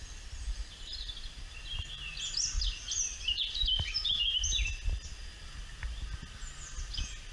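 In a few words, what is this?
birdsong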